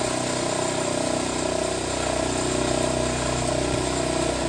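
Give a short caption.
Small Wolf-Garten riding lawn tractor's engine running at a steady speed while it pushes snow with a front blade.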